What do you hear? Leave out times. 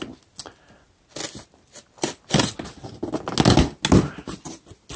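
Razor blade slitting the packing tape along a cardboard shipping box in irregular scraping and tearing strokes.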